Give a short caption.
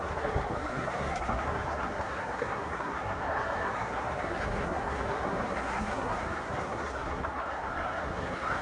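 Steady wind rushing over the microphone of a moving bicycle, with car traffic running on the roadway alongside.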